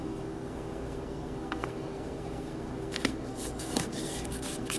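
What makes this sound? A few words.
spice container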